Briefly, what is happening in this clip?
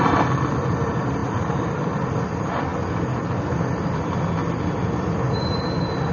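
Handheld gas brazing torch flame burning steadily with a rushing hiss while brazing a copper capillary tube to the filter drier.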